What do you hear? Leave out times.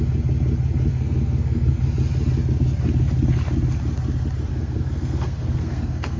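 Toyota 3.4 L V6 (5VZ-FE) idling steadily at about 800–900 RPM, fully warmed up, heard at the tailpipe through a Flowmaster FX stainless muffler with 2.25-inch inlet and outlet.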